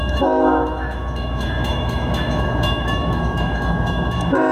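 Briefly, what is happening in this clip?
Canadian Pacific diesel freight locomotive sounding its air horn for the grade crossing.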